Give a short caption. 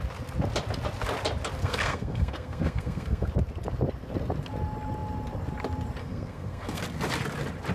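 Hyundai excavator demolishing a wood-frame house: its bucket and thumb crunch into the debris pile and wood cracks and splinters in repeated clusters, over the running engine and hydraulics. Wind buffets the microphone.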